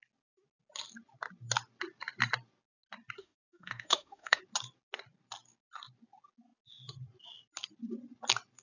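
Close-miked chewing and crunching of lumps of white edible chalk: sharp, irregular crisp cracks with soft chewing thuds between, starting about half a second in.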